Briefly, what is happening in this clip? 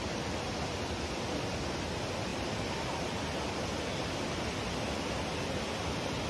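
Creek water rushing over rocks, a steady, even rush with no breaks.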